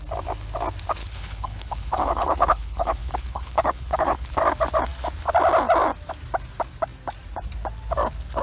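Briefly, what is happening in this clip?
Two broody hens sitting on eggs, clucking in many short repeated calls, with rustling of the woven sack and dry leaves of the nest now and then.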